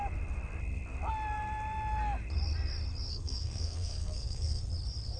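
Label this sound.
cricket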